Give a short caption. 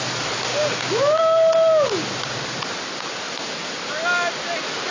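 Steady rush of waterfalls pouring down the sea cliffs and surf breaking against the rocks.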